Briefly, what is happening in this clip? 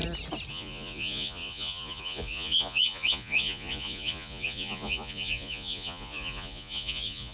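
A flock of ducklings peeping continuously, with chickens clucking among them.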